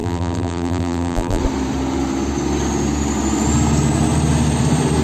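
Concrete mixer truck's diesel engine running steadily as the truck drives along, getting a little louder toward the end.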